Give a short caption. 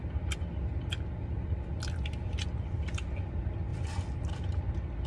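Sips of strawberry lemonade through a plastic straw, with swallowing and scattered short mouth clicks, over a steady low hum inside a car.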